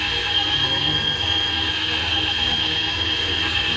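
Shimano Plays 3000 electric fishing reel's motor running steadily as it winds line onto the spool under hand tension, a steady high whine over a low hum.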